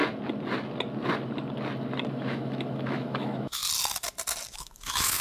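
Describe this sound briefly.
Close-up crunching and chewing of puffed corn snacks. It is first heard through a cheap headphone microphone, with a steady electrical hum underneath and a dull sound.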